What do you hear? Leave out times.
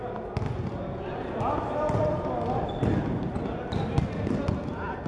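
Basketballs bouncing on a sports-hall floor during a game: scattered sharp knocks throughout, with players' voices calling out in the large hall.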